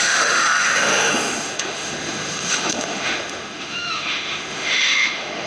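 Baitcasting reel's spool whirring during a cast, its pitch falling over about a second and a half as the lure flies out, then a single sharp click about three seconds in, followed by a few short chirps and a brief hiss.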